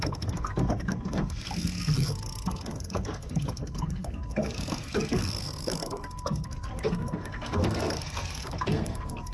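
Spinning reel being cranked under the load of a hooked kingfish, its gears clicking steadily as line is won back during the fight.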